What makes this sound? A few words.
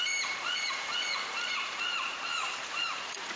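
duck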